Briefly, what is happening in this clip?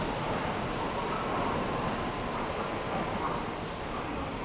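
N700-series Shinkansen train running along the platform: a steady rumble of wheels on rail with a faint high tone.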